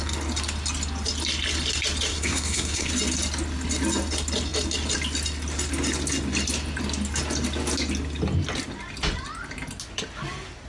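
Kitchen tap running into a stainless steel sink while a fish scaler scrapes the scales off a Japanese stingfish (mebaru) in quick, repeated strokes. The water stops about eight and a half seconds in, leaving a few scrapes and knocks.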